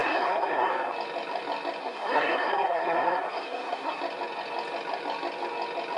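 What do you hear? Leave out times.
Beier USM-RC-2 sound module playing a simulated Ford V8 engine through a small loudspeaker in a model truck.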